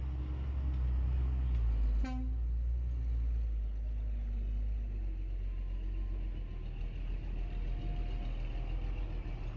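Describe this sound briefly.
Heavy diesel engine of earthmoving machinery running under load.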